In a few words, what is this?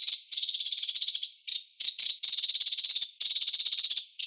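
sparrow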